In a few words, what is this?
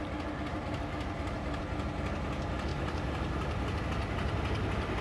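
train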